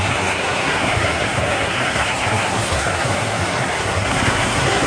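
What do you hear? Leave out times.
Steady rush of water pouring over a small spillway in a landscaped drainage channel.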